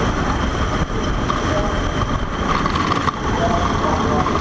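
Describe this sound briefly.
KA100 kart's 100cc two-stroke engine running at low revs as the kart rolls slowly off the track.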